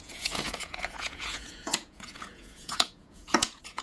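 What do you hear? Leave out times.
Small cardboard box being opened and handled, rustling, with scattered sharp clicks and taps as the two plastic mount pieces come out and are set down on a wooden worktop.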